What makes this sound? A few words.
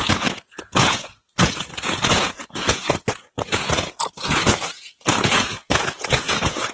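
footsteps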